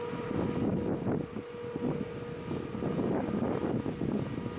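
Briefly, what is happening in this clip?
An outdoor warning siren sounding one steady note under a storm sky.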